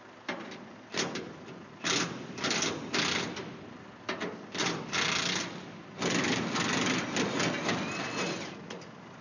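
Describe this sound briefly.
Impact wrench run in repeated short bursts, spinning off the bolts holding grain bin parts in place.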